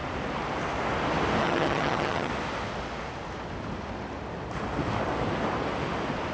淡水, New Taipei City - the waves
On the beach, Sound of the waves
Zoom H2n MS+XY
New Taipei City, Taiwan